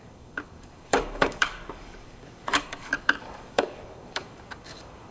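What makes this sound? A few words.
seed meter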